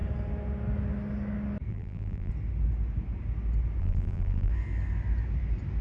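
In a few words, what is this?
ambience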